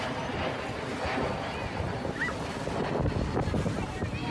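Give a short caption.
Small waves washing and breaking onto a pebbly shore, with wind buffeting the microphone.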